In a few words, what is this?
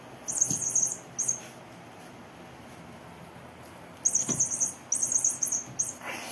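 cat toy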